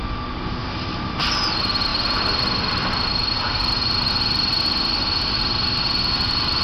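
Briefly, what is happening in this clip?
Two Hypertherm HPR260XD plasma torches cutting steel plate: a loud, steady high-pitched whine over a dense hiss.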